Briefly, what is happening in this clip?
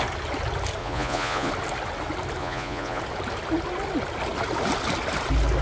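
Shallow stream running and trickling over rocks, a steady watery hiss.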